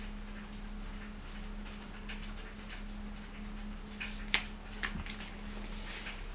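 Kittens pouncing on a teaser toy on a hard floor: soft scattered taps and scratches over a steady low hum, with a sharp knock about four and a half seconds in and a smaller one just after.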